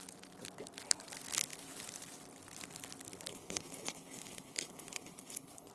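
Grass rustling and crackling close to the microphone, with scattered small sharp clicks.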